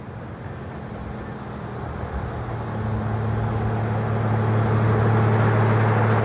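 Nissan Frontier pickup truck driving up and passing close by: a steady engine hum with tyre and road noise, growing steadily louder and loudest near the end as it goes past.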